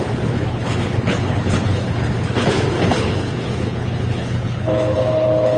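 Diesel freight locomotive running past with a steady engine hum and wheels clicking over rail joints. About four and a half seconds in, its multi-chime air horn starts sounding and holds to the end.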